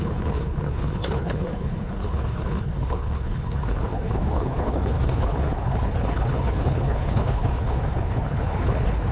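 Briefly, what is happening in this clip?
Wind noise buffeting the microphone of a bike-mounted camera while a road bike is ridden.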